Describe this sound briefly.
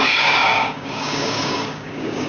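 A woman breathing hard during a workout.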